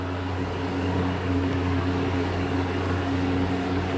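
Steady electrical hum with a low drone and a higher tone above it, from a ceiling fan motor that is switched on but not turning after it went off with a pop.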